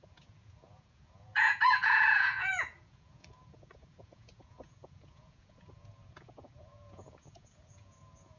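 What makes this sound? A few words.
rooster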